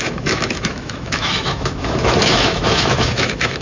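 Clear plastic bags crinkling and rustling as they are handled, with the loudest rustle about two and a half seconds in.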